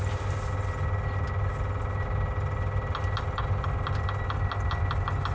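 Steady low rumble with a faint steady whine, and from about halfway in a run of quick ticks, around five a second, from an electric fuel pump running with no fuel reaching the filter: the tank is empty.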